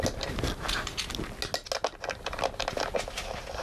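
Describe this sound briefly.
Hand tool and bolts clicking and rattling against the metal seat mechanism of a gaming chair as it is unbolted: a dense, uneven run of small sharp clicks and knocks.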